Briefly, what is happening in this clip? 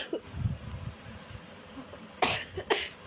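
A person coughing.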